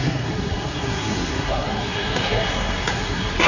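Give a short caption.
Street traffic running past.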